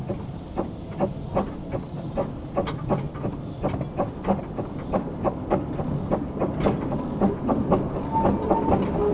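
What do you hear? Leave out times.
Small steam locomotive running along the track.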